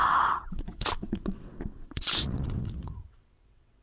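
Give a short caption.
A man chewing food with his mouth closed.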